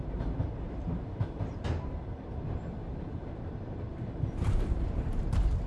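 Russian suburban electric train (elektrichka) moving, heard from inside a carriage: a steady low rumble with the clickety-clack of wheels over rail joints. A few sharper knocks come through, louder around four and a half to five and a half seconds in.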